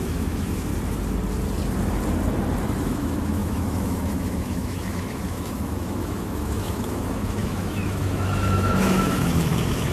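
Water from a garden hose splashing onto soil and shrubs, over a steady low hum.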